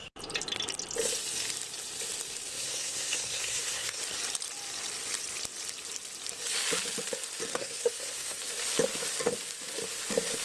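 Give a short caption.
Chopped green herb paste sizzling as it fries in oil in a metal cooking pot.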